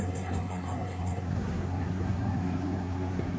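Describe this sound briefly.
A ship's engine running with a steady low hum.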